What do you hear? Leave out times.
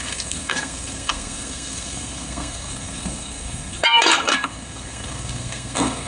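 Metal pot of braised fish simmering with a steady hiss, a spoon clinking against the pot a few times.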